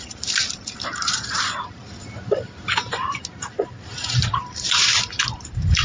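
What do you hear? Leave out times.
Close-miked mouth sounds of a person eating spicy Maggi instant noodles: wet chewing with sharp mouth clicks, and a couple of longer slurps as strands are sucked in.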